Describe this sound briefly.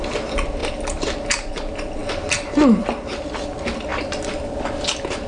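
Crunchy hard-shell tacos being bitten and chewed, a steady run of sharp crunching crackles.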